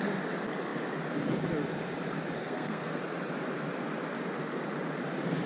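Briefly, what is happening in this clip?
Steady rush of a small mountain stream running over rocky riffles and little cascades.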